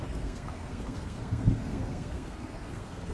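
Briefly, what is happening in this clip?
Steady rain with rolling thunder.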